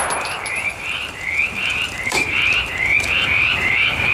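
One sharp click about halfway through, fitting a 9mm pistol's trigger resetting as it is slowly let out after a shot. Under it runs a faint steady chirping, about three short rising chirps a second, growing louder toward the end.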